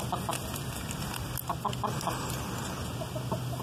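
Domestic chickens clucking softly in short notes, a few in quick succession near the start and again about two seconds in, with fainter ones later.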